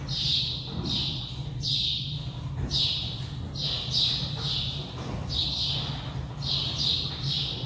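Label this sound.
bird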